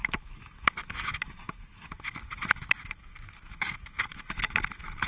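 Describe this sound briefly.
Mountain bike rattling and clattering down a rough dirt trail: tyres on dirt and stones, with many quick knocks as the bike bounces over the ground.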